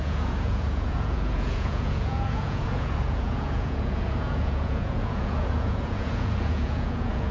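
Loud, steady low rumble with a constant noisy hiss over it.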